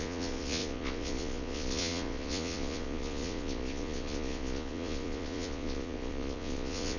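A few faint clicks and taps as a small metal coin in plastic packaging is picked up and handled, over a steady low electrical hum.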